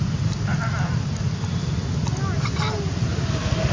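Macaques giving short, high squeaky calls that fall in pitch, in a couple of brief bouts: one about a second in and another in the second half, over a steady low rumble.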